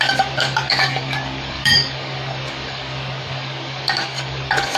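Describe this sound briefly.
Sharp metallic clinks and knocks of a tin can of tuna against a ceramic bowl as the tuna is shaken and scraped out of it.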